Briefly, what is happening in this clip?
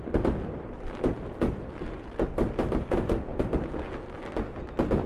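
Aerial fireworks display.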